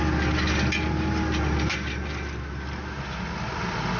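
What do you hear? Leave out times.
Fendt 720 Vario tractor's engine running under load as it pulls a Maschio Attila subsoiler through the field.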